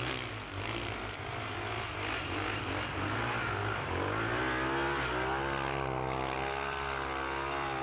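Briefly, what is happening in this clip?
Yamaha Raptor ATV's single-cylinder four-stroke engine revving up and down over and over as it is ridden through snow, with a steady hiss underneath.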